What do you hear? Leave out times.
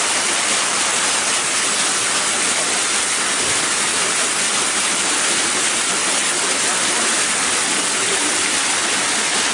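Waterfall: a loud, steady rush of falling water.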